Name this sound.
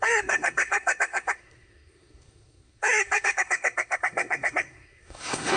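duck call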